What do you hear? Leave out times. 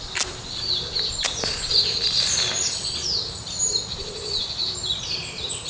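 Outdoor ambience of birds chirping continuously, broken by scattered sharp clicks and knocks.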